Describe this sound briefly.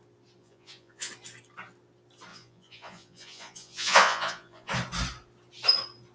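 Close mouth sounds of eating snow crab legs: short slurps, sucks and chewing smacks with small shell clicks, scattered and irregular.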